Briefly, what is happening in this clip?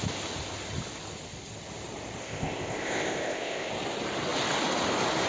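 Small sea waves breaking and washing up the shore.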